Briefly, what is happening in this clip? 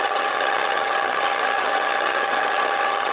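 A small motor or fan running steadily, a constant-pitch whine with several overtones over a faint hiss.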